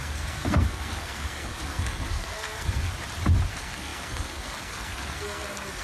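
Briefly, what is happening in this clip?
Steady rain falling, an even hiss.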